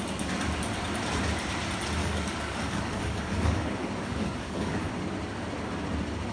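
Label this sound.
roller coaster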